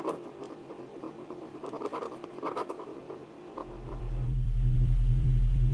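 Pen scratching across paper in quick strokes, the sound of handwriting. About three and a half seconds in it gives way to a steady low electric hum that grows louder and then holds.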